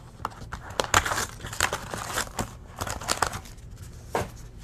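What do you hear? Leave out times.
Plastic wrapping on trading-card packs and boxes being torn open and crumpled by hand: an irregular run of crinkles and rustles, with a few sharp knocks from the boxes and packs set down on the table.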